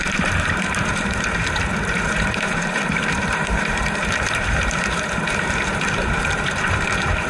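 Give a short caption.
Underwater ambience heard through a camera's waterproof housing: a steady hiss and low rumble with scattered faint clicks.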